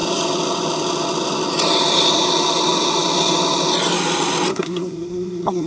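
Handheld soldering torch burning with a steady hiss, shut off about four seconds in; after that a faint hum remains and a single click sounds near the end.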